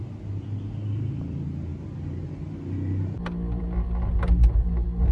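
A steady low hum, then a few sharp clicks and knocks over a low rumble, the loudest just before the end, as a refrigerator is opened.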